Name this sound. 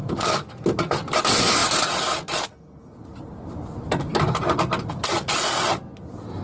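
impact wrench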